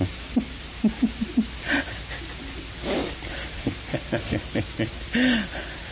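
A person's voice in a run of short, quick sounds with breathy puffs between them.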